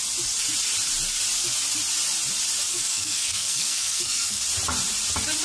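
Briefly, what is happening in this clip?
Shredded boiled chicken sizzling in a frying pan of melted butter and fried ginger-garlic paste.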